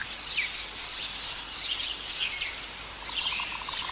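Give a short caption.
Jungle ambience of calling frogs, insects and birds.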